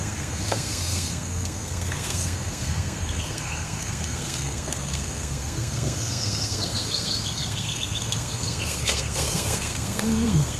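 Outdoor ambience: insects droning steadily at a high pitch over a low rumble. About six seconds in, a bird sings a descending run of a dozen or so quick notes.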